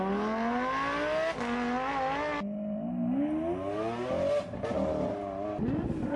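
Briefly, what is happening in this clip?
Supercar engines revving and accelerating hard across several edited clips: a Lamborghini Aventador's V12 rising through the revs again and again as it pulls away.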